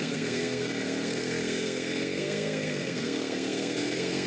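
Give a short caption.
Motorcycle engine labouring through deep mud ruts, its revs rising and falling over and over as the throttle is worked.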